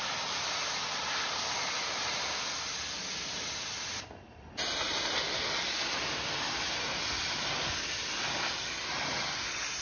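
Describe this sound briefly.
Promac M36 three-phase electric pressure washer running with a steady hum.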